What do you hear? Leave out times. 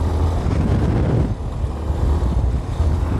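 Yamaha Ténéré 250's single-cylinder four-stroke engine running under way on a dirt track, its revs rising and falling with the throttle.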